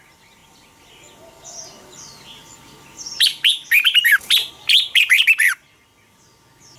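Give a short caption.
Red-whiskered bulbul singing.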